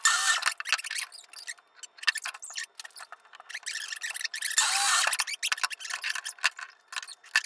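Scratchy rubbing, light clicks and taps from a wooden board being positioned and marked on a miter saw table, with two longer scraping strokes about half a second and four and a half seconds in. The saw's motor is not running.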